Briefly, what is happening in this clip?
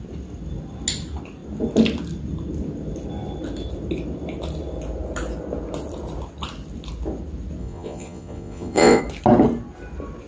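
Metal spoon clinking and scraping against glass and ceramic dishes.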